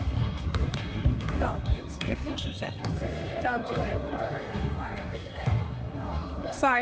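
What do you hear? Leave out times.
A basketball bouncing on a hardwood gym court during play, with repeated sharp bounces throughout. Indistinct voices of players and spectators carry in the gym.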